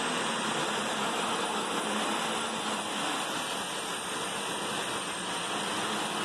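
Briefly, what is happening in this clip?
Modified pulling tractor's engine running loud.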